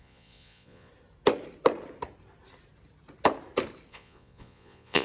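Sharp slaps of hands on bare skin as two kushti wrestlers hand-fight, coming in short clusters of two or three, with a quick run of three near the end.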